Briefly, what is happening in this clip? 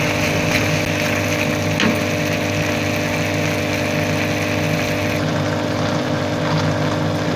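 Grated beetroot and melting jaggery sizzling in a clay pot while a steel spoon stirs.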